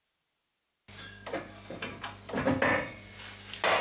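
Tubular steel exhaust header clunking and scraping against the cylinder head studs as it is worked off. There are a few sharp metallic knocks, the loudest near three and four seconds in, over a low steady hum; the sound starts about a second in.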